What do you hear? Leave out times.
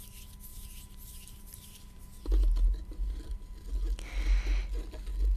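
Soft inaudible whispering.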